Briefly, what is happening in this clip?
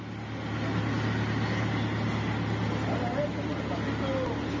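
Backhoe loader's diesel engine running steadily.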